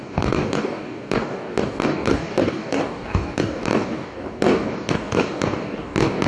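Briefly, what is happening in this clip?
Aerial fireworks bursting.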